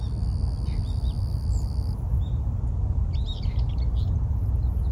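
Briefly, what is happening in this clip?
Birds calling over a steady low rumble.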